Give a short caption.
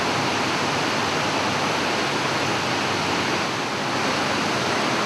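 Steady machinery noise of a tomato-processing line, with conveyors and motors running.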